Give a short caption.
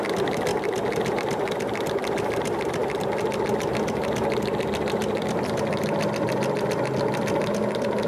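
Old washing machine's series motor running steadily, spinning the drum with a fast, even rattle.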